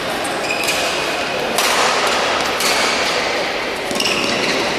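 Badminton rally: racquets striking the shuttlecock, several sharp hits about a second apart, over the steady background noise of a large hall.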